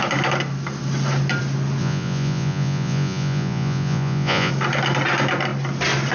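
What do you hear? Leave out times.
A steel ladle stirring and scraping peas, tomato and grated paneer around a black frying pan as they fry, in repeated bursts of scraping and clatter. A steady low hum runs underneath.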